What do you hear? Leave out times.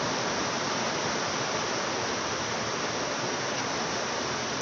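A steady, even hiss with a few light clicks of metal parts being handled on a dismantled generator engine.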